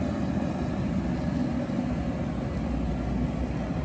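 Steady low roar of the gas burner flaming beside a vertical spit of al pastor pork.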